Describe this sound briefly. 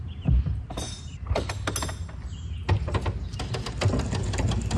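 Pop-up camper's roof lift crank being turned.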